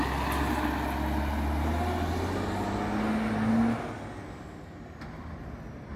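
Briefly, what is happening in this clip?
Vintage Scania L75 truck's diesel engine under way, revving with a rising pitch.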